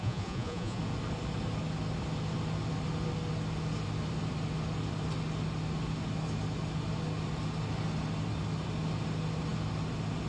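Boeing 747-400's jet engines at idle thrust during a slow taxi, heard inside the cabin as a steady low hum with a faint higher tone over it.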